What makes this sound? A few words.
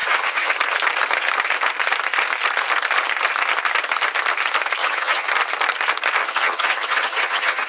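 audience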